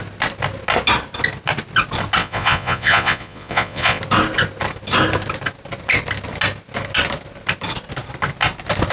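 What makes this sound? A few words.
cage birds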